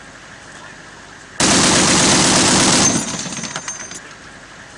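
Turret-mounted heavy machine gun firing one rapid burst of about a second and a half, starting about one and a half seconds in, with its echo trailing off afterward.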